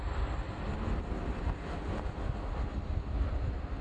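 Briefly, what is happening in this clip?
Airbus A321-200 jet engines running on the runway.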